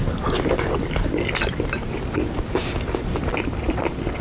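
Close-miked chewing of a mouthful of rotisserie chicken dipped in cheese sauce: quiet, irregular mouth clicks and smacks.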